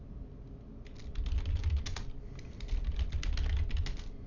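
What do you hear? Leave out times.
Typing on a computer keyboard.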